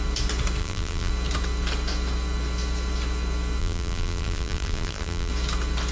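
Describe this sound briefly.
Steady electrical mains hum with a few scattered computer keyboard keystrokes as G-code is typed.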